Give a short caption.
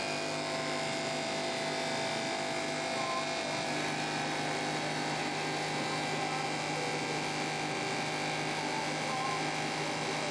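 A small 12-volt DC pump motor running with a steady hum and whine inside an egg washer, while water sprays from its jets onto the brush rollers.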